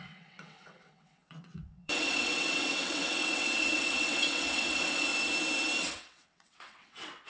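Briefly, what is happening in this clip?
A motorised shop tool runs in two steady whining spells.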